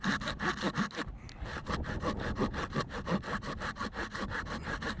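Fiskars folding hand saw cutting through a tree limb, the blade rasping back and forth in quick, even strokes with a brief pause about a second in.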